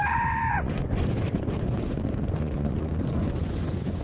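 Wind rushing over a camera microphone, a steady loud rush. A held high-pitched sound stops just under a second in.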